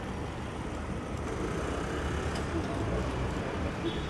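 A car running close by amid street noise, with voices of a crowd in the background.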